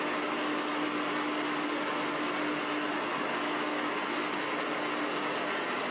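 Small desk circulator fan running: a steady whir of moving air with a low motor hum, which weakens near the end.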